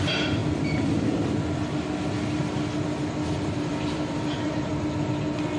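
A steady mechanical hum with a low rumble underneath, and a sharp tap with a brief rustle about a third of a second in.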